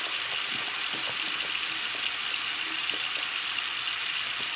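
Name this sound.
water tap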